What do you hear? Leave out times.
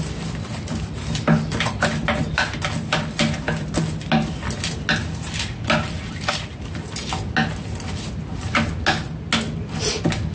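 Kitchen utensils working on a plate of raw meat. A knife scrapes and knocks chopped garlic and chili onto the plate.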